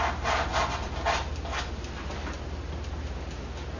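Small brush stroking oil paint onto stretched canvas: about six short strokes in the first two and a half seconds, then quieter, over a steady low hum.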